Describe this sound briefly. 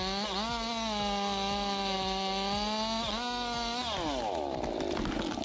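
Two-stroke chainsaw running at high revs while cutting into a large tree trunk. The engine pitch wavers up and down as the chain bites and loads in the wood.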